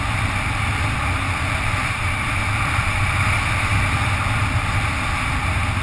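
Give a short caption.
Steady rushing wind noise on a helmet-mounted GoPro's microphone during a fast downhill bicycle descent on asphalt.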